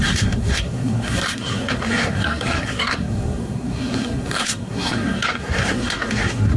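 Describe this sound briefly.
Marking pencil scratching quadrant lines onto the shell of a bowling ball, in a series of short irregular strokes, with a plastic layout template being shifted against the ball. A steady low hum sits underneath.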